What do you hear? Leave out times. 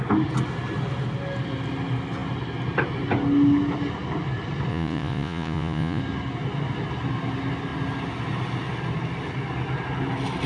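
Kobelco SK200 hydraulic excavator working, its diesel engine running steadily under load with a note that comes and goes as the boom and bucket move.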